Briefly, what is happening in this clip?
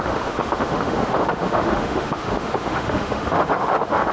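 Wind buffeting the microphone of a moving motorcycle in uneven gusts, over the steady running of its engine.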